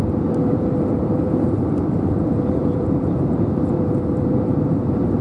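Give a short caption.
Cabin noise of an Airbus A320neo on approach with flaps extended, heard from a window seat by the wing. It is a steady rush of airflow over the airframe mixed with its Pratt & Whitney PW1100G geared turbofans running, with a constant mid-pitched hum through it.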